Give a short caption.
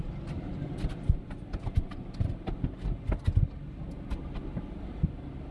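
An OSB wall panel being handled and fitted against the framing: scraping and scattered knocks of board on wood.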